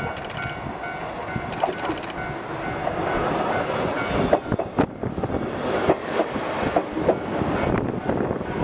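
Fukushima Kōtsū 7000-series stainless-steel electric train rolling past close by at low speed as it pulls into the station, its wheels knocking irregularly over the rail joints as the cars go by.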